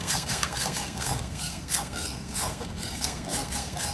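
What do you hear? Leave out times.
Small hobby servo motors whirring in many short, chirpy bursts, each rising and falling quickly in pitch, as they pull the strings that bend the fingers of an artificial hand.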